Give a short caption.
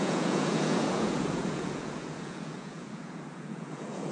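Sea waves breaking and washing on the beach.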